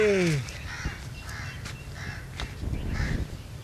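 A man's short exclamation falling in pitch at the start, then a series of short bird calls repeating in the background.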